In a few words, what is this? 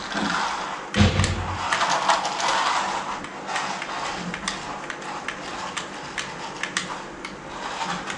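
thump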